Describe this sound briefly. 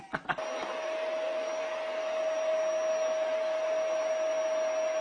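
A small electric motor running steadily: a whirring hum with a constant pitch and a faint high whine.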